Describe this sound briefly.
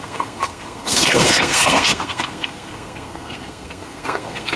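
Paper pages of a thick album book being turned and handled.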